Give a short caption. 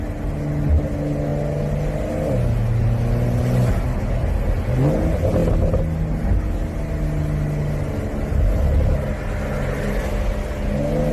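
Porsche 911 (992) Carrera 4S Cabriolet's twin-turbo flat-six heard from the open cockpit under way, with wind rush.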